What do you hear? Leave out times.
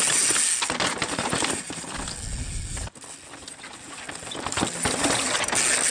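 Mountain bikes ridden fast down a loose, dusty dirt trail, passing one after another.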